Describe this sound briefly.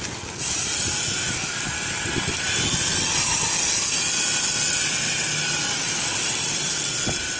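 Electric RC drift car's motor whining, rising and falling in pitch with the throttle, with tyres hissing on asphalt as it slides.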